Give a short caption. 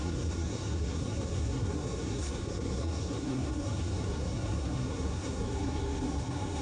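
Rheem 80% gas furnace running: a steady low hum and rush from its motors with a faint steady whine.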